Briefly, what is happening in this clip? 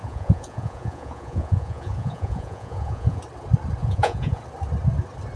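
Hands swishing and handling leafy greens in a plastic basin of water.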